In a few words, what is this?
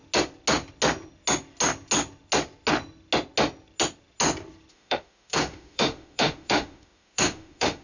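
hammer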